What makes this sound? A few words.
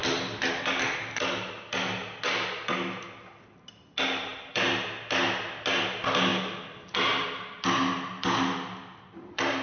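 mallet and chisel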